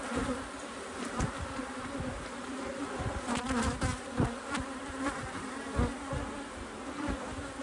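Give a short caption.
Honeybees from an open hive buzzing in a steady, massed hum, with a few sharp knocks scattered through it.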